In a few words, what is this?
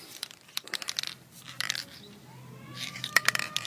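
spray can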